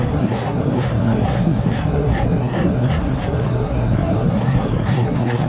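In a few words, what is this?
marker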